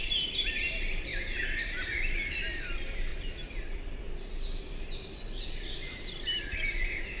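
A group of small songbirds chirping and twittering, many short overlapping calls, over a low steady background rumble.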